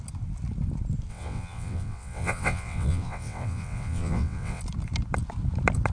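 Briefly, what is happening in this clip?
Footfalls on a hard lane surface.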